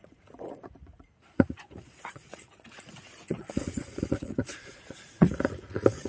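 Footsteps and dogs' claws clattering on a wooden deck, a quick run of knocks with a few louder thumps.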